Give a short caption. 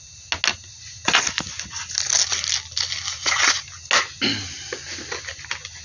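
Kit packaging being handled and unwrapped by hand.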